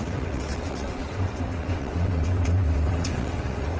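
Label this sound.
microscope slide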